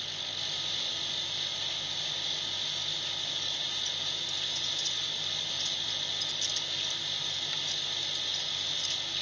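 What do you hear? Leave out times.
Steady background drone of an insect chorus, an even high-pitched band that never lets up, over a low steady electrical hum.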